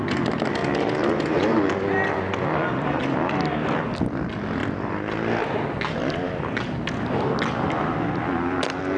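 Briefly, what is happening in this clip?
Distant shouting voices across a paintball field over a steady background hiss, with a few sharp pops of paintball shots.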